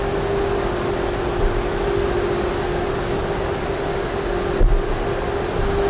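Motor-driven fan running steadily: an even whoosh with a steady hum, and one dull thump about five seconds in.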